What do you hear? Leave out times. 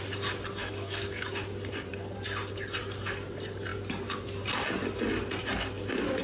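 Carbonated ice being bitten and chewed: brittle, bubble-filled frozen ice crunching and crackling in irregular sharp snaps.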